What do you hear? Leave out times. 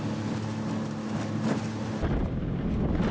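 Mercury outboard motor running steadily at speed on a jon boat.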